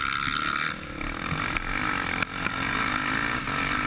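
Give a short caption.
Racing quad bike's engine running hard under load, heard from a camera mounted on the quad, with frequent sharp knocks and rattles as it crosses the rough track.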